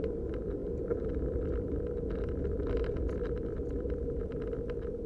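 A Suzuki Jimny JB23 heard from inside the cabin while driving along a road: its small turbocharged three-cylinder engine and the tyres make a steady drone, with light scattered ticks and rattles over it.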